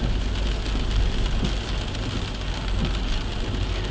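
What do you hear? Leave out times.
Steady low rumble of a car driving at about 40 km/h on a wet road, with the hiss of tyres on water, heard from inside the cabin.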